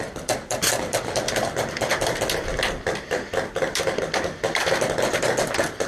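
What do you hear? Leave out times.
Airsoft fire around wooden barricades.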